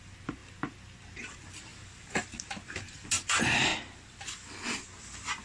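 Light clicks and taps from hands handling the wires and small circuit board inside an opened inverter, with one louder noise lasting about half a second around the middle.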